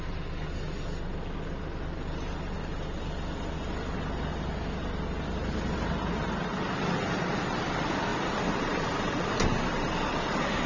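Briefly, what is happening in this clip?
Volvo FH13 500's 13-litre straight-six diesel running through an open exhaust system, blipped a few times quickly.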